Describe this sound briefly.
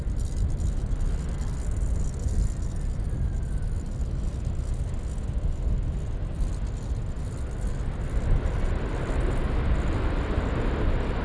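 Jet airliner passing by.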